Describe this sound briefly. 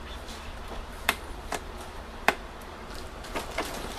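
Scattered light clicks and knocks of a plastic model tank being handled and set against its box, about a dozen irregular taps over a faint low hum.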